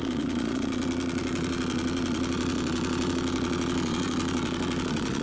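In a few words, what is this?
motorcycle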